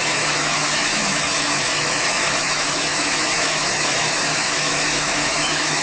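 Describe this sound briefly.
Countertop blender running steadily at full speed, puréeing walnuts with milk and sour cream into a thick nogada sauce.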